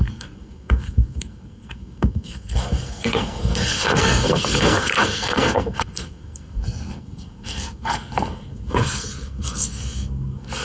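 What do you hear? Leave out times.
Pen scratching on the paper of a workbook, with small clicks and paper handling.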